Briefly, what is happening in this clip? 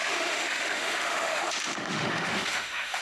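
Skateboard wheels rolling over rough asphalt in a steady rumble, with two sharp clacks from the board.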